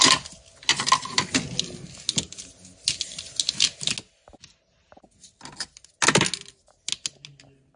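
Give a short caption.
Stationery being handled and packed on a desk: pens and markers clicking and scraping as they go into a fabric pencil case, with short irregular knocks of items set down.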